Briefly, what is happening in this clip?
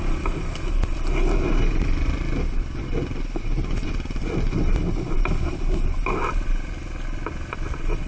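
Dual-sport motorcycle engine running while ridden over rough forest and field ground, heard from a helmet-mounted camera with wind rumbling on the microphone.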